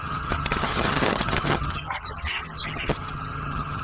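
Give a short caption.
Steady electrical mains hum with its overtones from the recording's sound system.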